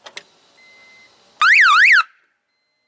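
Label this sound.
car alarm siren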